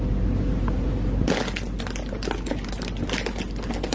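A thin plastic bag of soybean sprouts crinkling and crackling in irregular bursts as it is handled and its twist tie undone, starting about one and a half seconds in after a steady low hum.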